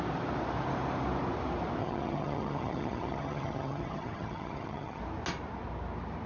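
Steady low background rumble with one sharp click about five and a half seconds in.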